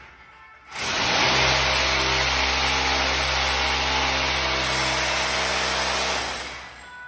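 Handheld electric power tool running steadily. It is stopped for about the first second, starts again and runs for about five seconds, then winds down near the end.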